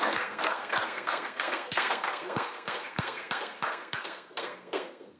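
Audience applauding: many people clapping at once, dying away about five seconds in.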